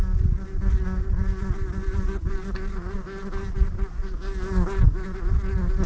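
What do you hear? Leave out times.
A flying insect buzzing close by, its pitch wavering and dipping as it moves about.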